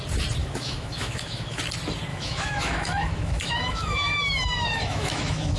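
Close chewing and mouth clicks of someone eating dried fish with her hands. A bird-like call with a few falling notes sounds about two and a half to four and a half seconds in.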